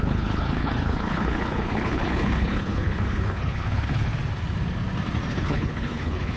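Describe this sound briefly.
Steady street traffic noise from a town road: engines of passing vehicles, including three-wheeler auto-rickshaws, running without a break.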